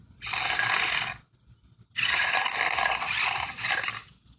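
Hot Wheels High Jump Stunt Truck R/C driving in two bursts, about a second and then about two seconds long: its small electric motor whirs and its wheels run over rough asphalt.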